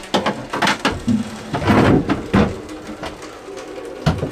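Irregular light knocks and clicks, a dozen or so, with the loudest couple of knocks around two seconds in.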